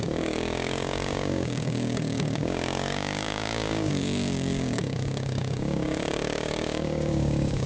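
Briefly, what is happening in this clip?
Dirt bike engine running under way, its note rising and falling as the rider opens and closes the throttle.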